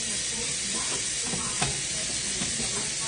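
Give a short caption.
Kitchen tap running with a steady hiss, with a few light knocks of a spatula against a steel mixing bowl.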